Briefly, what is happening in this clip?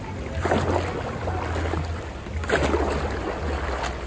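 Dragon boat paddle strokes in pool water.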